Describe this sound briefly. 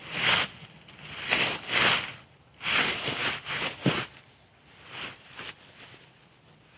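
Footsteps through forest leaf litter and brush at an irregular walking pace.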